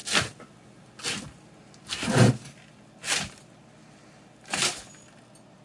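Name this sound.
rustling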